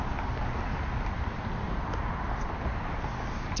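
Steady outdoor roar with a strong low rumble and no distinct events.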